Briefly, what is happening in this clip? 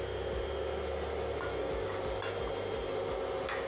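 Electric mixer running steadily, beating cake batter in a bowl, with a few light clicks of the beaters against the bowl.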